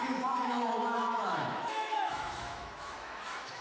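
A basketball being dribbled on a hardwood court, a few bounces, under faint voices in the arena. It grows quieter in the second half.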